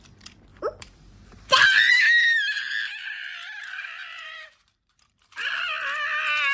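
A child screaming twice in long, loud, high-pitched held cries: the first starts about one and a half seconds in and lasts about three seconds, and after a short pause a second, slightly lower scream runs until near the end.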